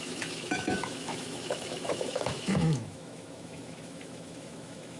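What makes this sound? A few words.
water tap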